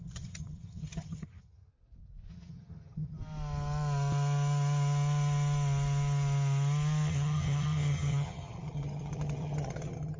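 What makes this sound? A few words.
chainsaw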